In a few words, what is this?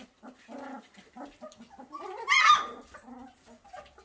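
puppy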